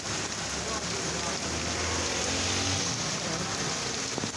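Heavy monsoon rain pouring onto a wet street as a steady hiss, with a passing vehicle's engine hum rising through the middle.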